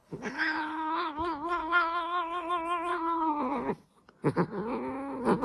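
A grey shorthaired cat yowling in two long, drawn-out calls with a wavering pitch. The second call breaks into quick shaky pulses near the end.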